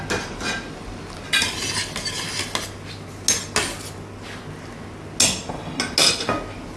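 Metal tongs stirring pici pasta in a stainless steel stockpot of boiling water, clinking and scraping against the pot in a string of sharp metallic knocks, the loudest a few seconds in and again past the middle.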